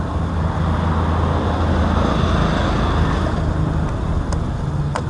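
Steady low outdoor rumble with a wash of noise that swells and fades over a couple of seconds, then a single sharp click near the end.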